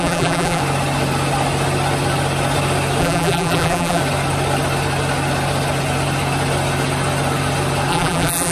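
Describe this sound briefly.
Fiber-opening machine with its conveyor feed running with a steady low hum.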